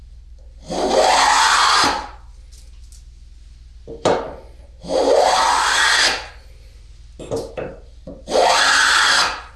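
Hand plane cutting a chamfer along the edge of a wooden vise jaw: three long strokes, each about a second and a half, the blade shaving the wood. A few short knocks come between the strokes.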